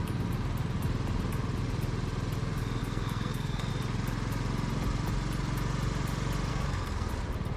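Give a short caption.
Royal Enfield 350's single-cylinder engine running steadily at low road speed, heard from the rider's seat.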